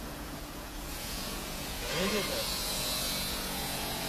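Liquid streaming and splashing off a wire-mesh motorcycle air filter back into a drum as it is lifted out of a rust-removing bath, a steady hiss that builds up from about a second in.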